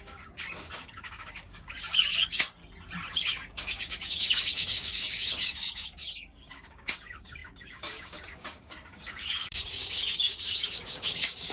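Metal cage wire being cut through to make a nest-box entrance hole: stretches of rapid, high rasping strokes, with two sharp clicks in between. Cockatiels call in the background.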